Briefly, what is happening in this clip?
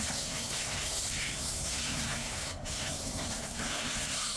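A high-pressure spray hissing steadily.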